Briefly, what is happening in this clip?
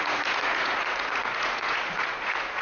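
Audience applauding: a dense patter of hand claps with individual sharper claps standing out, starting right after an award winner's name is called.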